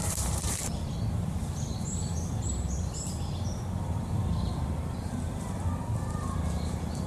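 Footsteps crunching on dry leaf litter for about the first second, then a steady low rumble with a few faint, high bird chirps in the middle.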